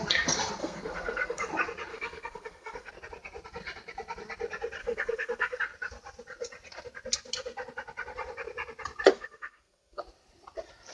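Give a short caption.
Close, rapid panting.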